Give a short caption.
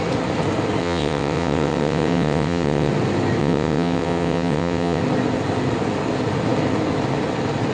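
A steady machine roar with a faint hum, unchanging in level and pitch.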